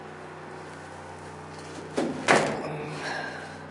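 Steady hum of a generator running in the background. About two seconds in come two sharp knocks, the second louder and dying away over about a second.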